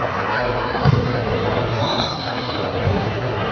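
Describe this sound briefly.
Basketball game on a hardwood gym court: sneakers squeak in short high chirps several times over a steady hall murmur, with the ball bouncing.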